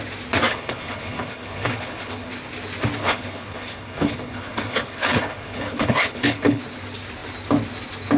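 Cleaver chopping chicken sausages on a white plastic cutting board: irregular sharp knocks of the blade hitting the board, with a quicker run of chops about two-thirds of the way through.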